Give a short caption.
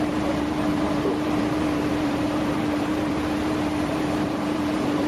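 Steady machine hum.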